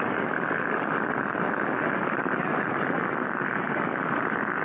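Steady rushing outdoor noise of a crowd walking across airport tarmac, with no clear voices standing out.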